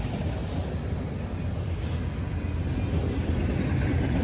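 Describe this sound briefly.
BNSF diesel freight train passing close by, its locomotives rumbling and wheels clacking over the rails, growing loudest as the autorack cars roll past.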